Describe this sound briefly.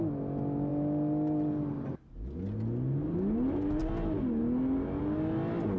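Toyota GR Supra's turbocharged engine accelerating, heard inside the cabin. First it plays with the Active Sound engine-note enhancer on.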